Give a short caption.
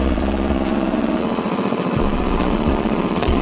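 Small single-cylinder gasoline engine (rated 7.5 hp) driving a hydraulic pump, running steadily. Its tone shifts abruptly a few times.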